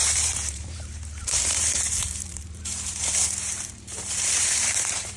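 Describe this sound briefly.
Rustling and crinkling close to the microphone, coming and going in short spells.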